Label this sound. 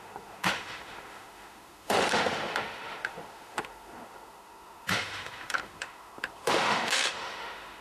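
fireworks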